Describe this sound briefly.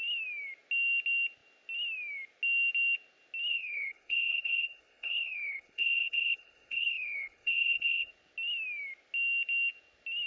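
Hunting-dog beeper collar sounding its point alarm.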